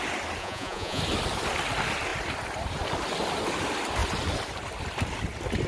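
Wind buffeting the microphone over small waves washing on a wide river's shore, the wash swelling twice, about a second in and near the end.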